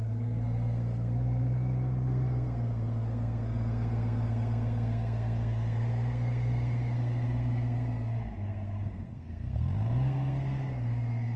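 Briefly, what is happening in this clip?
Diesel engine of a Giant compact articulated wheel loader running at a steady speed.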